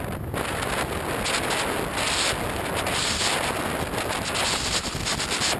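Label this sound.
wind noise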